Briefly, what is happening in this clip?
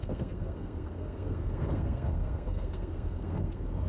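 Land Rover LR4 heard from inside the cabin, creeping along a rutted mud trail: a steady low rumble of engine and tyres, with scattered knocks and light rattles as it rolls over the ruts.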